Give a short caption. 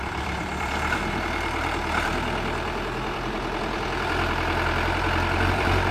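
Diesel engine of a YTO 4x4 tractor running as its front dozer blade pushes earth and rocks.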